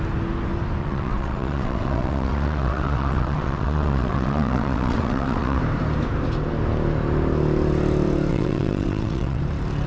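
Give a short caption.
Street ambience: road traffic running past steadily, with passers-by talking.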